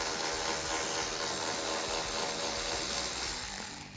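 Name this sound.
power driver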